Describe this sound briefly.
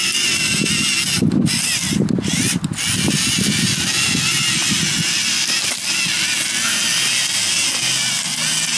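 Lego Mindstorms EV3 tracked robot driving.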